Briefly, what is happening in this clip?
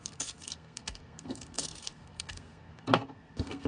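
Foil trading-card pack wrappers crinkling and rustling as a stack of packs is handled and slit open with a knife: a steady run of short crackles, tears and scrapes.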